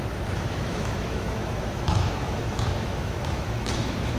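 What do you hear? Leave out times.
Soccer balls being kicked and bouncing on a hard gym floor: four separate thuds.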